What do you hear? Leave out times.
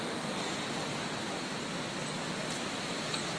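Steady, even outdoor background hiss.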